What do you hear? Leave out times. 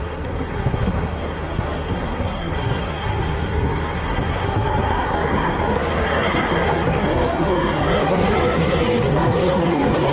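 Beechcraft B200 Super King Air's twin PT6A turboprop engines on landing approach, a low propeller drone under a high turbine whine.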